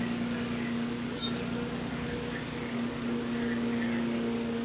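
A double-decker bus's diesel engine and drivetrain give a steady drone inside the cabin. About one and a half seconds in, a single short high ding sounds from the stop-request bell.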